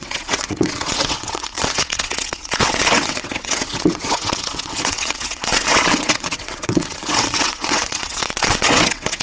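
Foil trading-card pack wrappers crinkling in a dense run of sharp crackles as they are handled and opened by hand.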